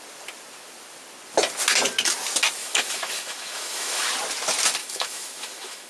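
Handling noise in a workshop: a quick run of sharp clicks and knocks, then rustling of a jacket and a few light taps as a homemade knife-head arrow is picked up and held out.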